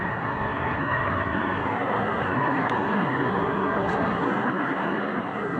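Rushing traffic noise of a vehicle passing, swelling about halfway through and then fading away.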